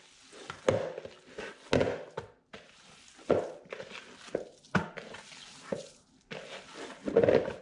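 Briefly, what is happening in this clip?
Bare hands kneading and squeezing raw ground-beef meatball mix, with egg and breadcrumbs, in a plastic mixing bowl.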